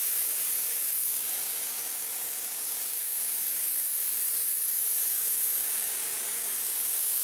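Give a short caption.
Gravity-feed paint spray gun hissing as compressed air atomizes paint, in several stretches that start and stop abruptly. Between them the sharp hiss drops out and a lower rushing noise takes over, growing steadily louder, with a faint steady hum underneath.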